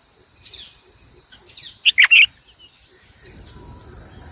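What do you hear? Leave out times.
Red-whiskered bulbuls chirping at the nest: short bursts of quick chirps, scattered through, over a steady high hiss.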